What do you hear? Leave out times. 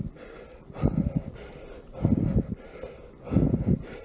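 A mountain biker breathing hard during a trail descent.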